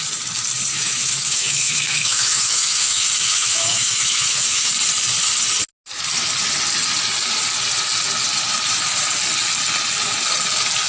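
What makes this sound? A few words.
frying meat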